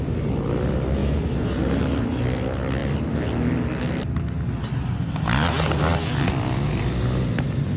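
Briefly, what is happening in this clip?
Supermoto motorcycle engines running at a racetrack, their pitch rising and falling as the bikes rev and shift.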